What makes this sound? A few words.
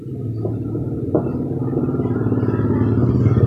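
vehicle engine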